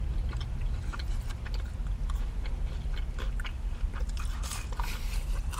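Close chewing of fried chicken nuggets, with small scattered crunches, over a steady low hum.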